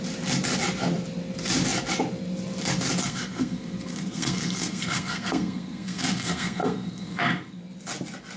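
Kitchen knife chopping fresh cilantro on a wooden cutting board: an irregular series of blade knocks against the board, with one louder knock about seven seconds in.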